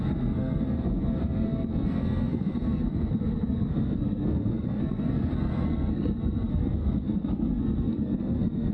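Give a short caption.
Can-Am Maverick X3 side-by-side's turbocharged three-cylinder engine running under varying throttle.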